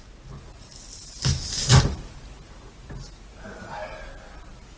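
Dogfish skin being pulled off the body with pliers, with two short rough tearing sounds about a second and a half and two seconds in.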